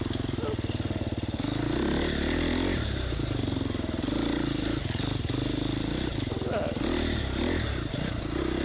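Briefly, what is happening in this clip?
Husqvarna dirt bike engine, loud and close, revving up and down continuously as the rider works the throttle over rough, rooty single track.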